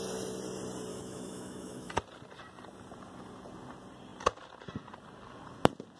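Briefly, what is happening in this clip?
Aerial firework shells bursting overhead: about six sharp bangs at irregular intervals.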